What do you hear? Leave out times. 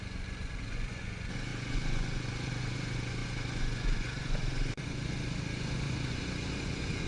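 Motorcycle engine of a TVS Apache 200 4V running while the bike is ridden, heard from the rider's position with wind and road noise.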